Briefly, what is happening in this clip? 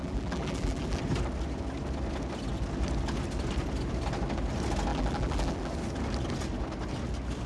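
A Kia 4x4 SUV creeping up a rocky gravel track, heard from inside the cabin: a steady engine and drivetrain hum under the crunch of tyres over loose stones, with scattered knocks and clicks as it jolts over rocks.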